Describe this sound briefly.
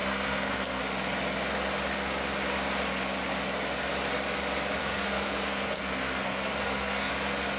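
Kubota compact tractor's diesel engine running steadily under load as it pulls a ridger through the soil, a constant hum with no change in speed.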